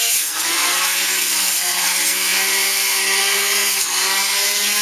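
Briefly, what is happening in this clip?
Breville Juice Fountain's 600-watt centrifugal juicer motor running loud and steady with a whine.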